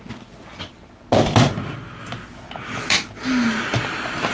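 Plastic Fiskars paper trimmer being set down and handled on a tabletop: two sharp knocks about one and a half seconds in, a third near three seconds, then a soft sliding rustle.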